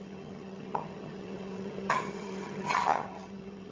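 A few light knocks and scrapes of a small bowl and a silicone spatula against a plastic mixing bowl, about a second, two seconds and three seconds in, over a steady low hum.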